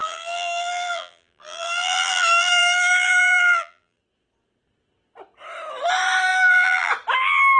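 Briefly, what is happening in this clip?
Moluccan cockatoo screaming over and over.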